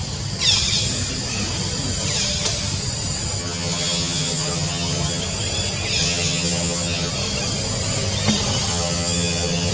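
Outdoor ambience: a steady low rumble with a few short, high, falling chirps scattered through it.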